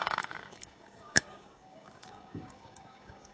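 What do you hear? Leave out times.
Hard baked clay being bitten and chewed.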